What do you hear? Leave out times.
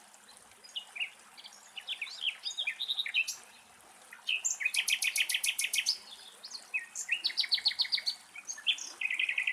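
Common nightingale singing.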